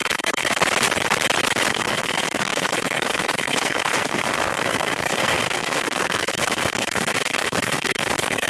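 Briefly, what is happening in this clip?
Helicopter in flight heard from inside the open-sided cabin: a loud, steady roar of rotor, engine and rushing air, with rapid crackling pops from wind buffeting the microphone and a faint high steady whine.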